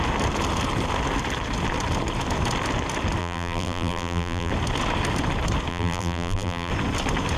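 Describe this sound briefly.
Mountain bike descending a dirt forest singletrack: tyres rolling over the dirt, the bike rattling over bumps, and rushing air over the microphone.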